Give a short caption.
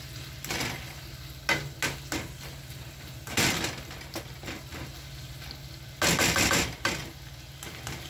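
Diced bacon, tomato and onion sizzling quietly in a nonstick frying pan while a spatula stirs them, scraping and knocking against the pan in separate strokes.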